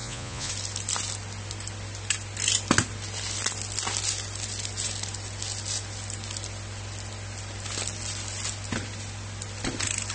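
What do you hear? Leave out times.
Plastic courier mailer and clear packing tape crinkling and tearing as they are cut with a utility knife and pulled apart by hand: a busy run of irregular crackles and rips. A steady low hum sits underneath.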